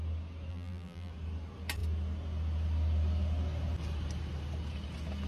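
Steady low rumble with a single sharp click about one and a half seconds in.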